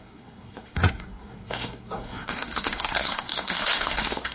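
Foil wrapper of a Panini Prizm trading card pack crinkling and tearing as it is opened: two light taps in the first two seconds, then dense crackling from about halfway on.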